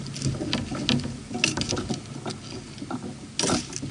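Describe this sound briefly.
A small redfish splashing at the surface as it is reeled alongside a plastic kayak and lifted aboard, with knocks and clicks of handling against the hull.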